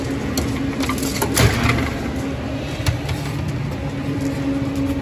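Steady hum of a running soda vending machine, with one sharp knock about one and a half seconds in and a few lighter clicks.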